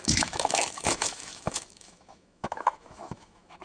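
Crackling and tearing of plastic wrap with light clicks of cardboard as a sealed trading-card box is unwrapped. The crackles are thick in the first two seconds, then thin to a few scattered clicks.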